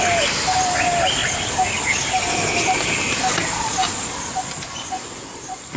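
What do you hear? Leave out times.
Outdoor forest ambience: birds calling with short repeated whistles and chirps over a steady high hiss.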